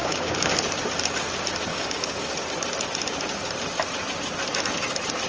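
Off-road vehicle driving slowly over a rutted dirt track: a steady low engine hum under tyre and road noise, with many small rattles and knocks from the vehicle jolting over the bumps.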